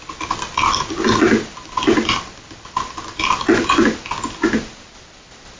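Computer keyboard being typed on, faint, in several short runs of keystrokes with pauses between them.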